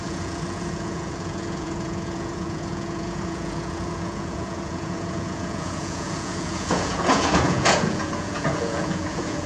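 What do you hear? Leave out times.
Komatsu PC200 hydraulic excavator's diesel engine running steadily, with its bucket and rocks clanking and thudding as it digs and loads.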